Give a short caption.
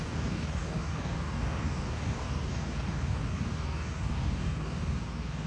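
Heavy-haul truck convoy pulling a multi-axle modular trailer slowly past: a diesel engine running with a low steady drone and tyre and chassis rumble from the rolling wheels.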